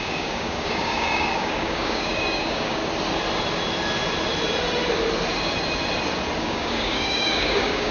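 Industrial robot arm's electric servo drives whining in faint high tones that rise and fall as its joints move, over a steady machine hum.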